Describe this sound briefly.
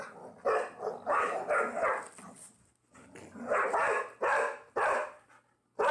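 Pit bulls barking and growling in rough play over a toy, in rapid runs of barks.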